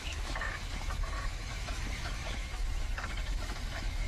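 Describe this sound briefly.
Pair of bullocks pulling a wooden plough through dry, cloddy soil: scattered crunches and knocks of breaking clods and hooves over a steady low rumble.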